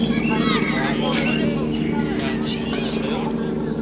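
Distant voices shouting and calling across a football pitch, over a steady low hum. There is a sharp knock about one and a half seconds in.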